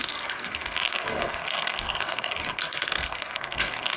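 Marbles rolling and clicking through a plastic marble run, with sharp clicks as they strike the track pieces, loudest right at the start.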